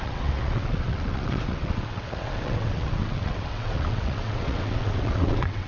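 Car engine running under load as the car labours up a steep, rocky dirt track, mixed with wind buffeting the microphone and rushing river water.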